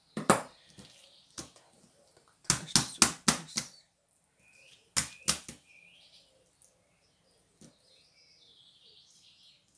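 A kitchen knife knocking sharply on a table as it cuts a meat-filled dough roll into pieces: a couple of knocks, then a quick run of about five, then two more.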